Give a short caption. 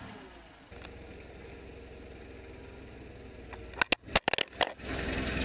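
TCM forklift's engine running steadily, heard close from a camera mounted on the forklift.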